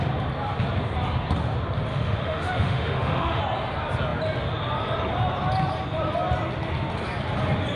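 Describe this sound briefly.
Echoing hubbub of many voices in a large hall.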